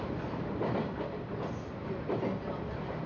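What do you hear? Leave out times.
Cabin of a JR East 719 series electric train running at speed: a steady rumble of wheels on rail with repeated clicks of the wheels over rail joints.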